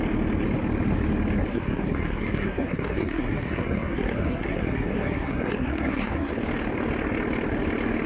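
Steady drone of a British Rail Class 14 diesel-hydraulic locomotive's engine hauling the train, heard from an open carriage window along with the rumble of the moving train and wind rushing past.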